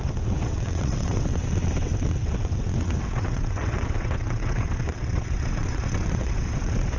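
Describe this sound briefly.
Wind buffeting the microphone of a motorcycle-mounted camera at road speed, with the Royal Enfield Himalayan's single-cylinder engine and tyre noise running underneath. The sound is a loud, steady rumble.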